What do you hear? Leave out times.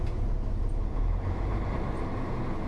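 Karosa ŠM 11 city bus's diesel engine running loud and steady under way, heard from inside the cabin.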